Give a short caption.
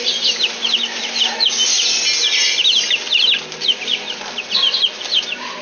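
Several baby chicks peeping continuously, a dense stream of short, high, downward-sliding peeps, with occasional brief rustling noises mixed in.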